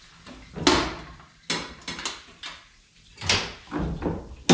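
Cylinder honing machine and its hone shaft being handled over an LS engine block: a series of about six sharp metallic clanks and knocks with short ringing tails, over a faint low hum.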